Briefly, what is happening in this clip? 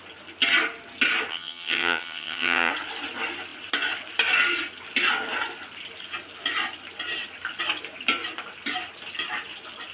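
Metal spatula scraping and knocking against a steel wok in a quick, irregular run of strokes, stirring garlic and onion frying in oil.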